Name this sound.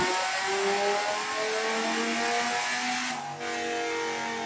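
car engine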